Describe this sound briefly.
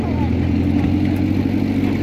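International Harvester B414 tractor's 2.3-litre four-cylinder gasoline engine running steadily.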